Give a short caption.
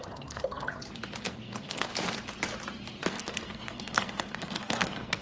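Cooking-pot preparation sounds.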